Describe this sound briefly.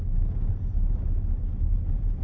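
Steady low rumble of a car's engine and tyres heard from inside the cabin as it drives up a snowy road on tyres fitted with snow chains.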